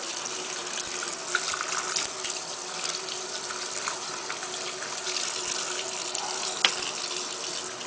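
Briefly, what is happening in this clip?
Tap running steadily into a ceramic washbasin, splashing as a toothbrush is rinsed under the stream.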